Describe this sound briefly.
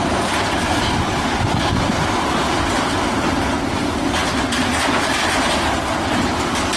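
Freight train of bogie flat wagons loaded with concrete sleepers rolling past, wheels clattering over rail joints with repeated knocks, some louder around a quarter and nearly the whole way through.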